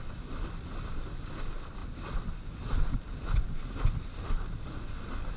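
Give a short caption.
Wind buffeting the microphone and water rushing under a kneeboard towed at speed through a boat's wake, with irregular louder low gusts.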